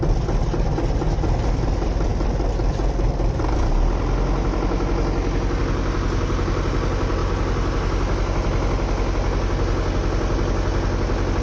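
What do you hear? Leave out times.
Diesel engine idling steadily.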